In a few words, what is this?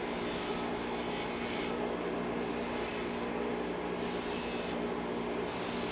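bench grinder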